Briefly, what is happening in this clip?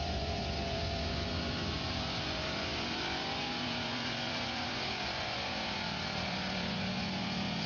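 1986 Chevrolet pickup's 454 big-block V8 running hard at full throttle while pulling a sled down a dirt track.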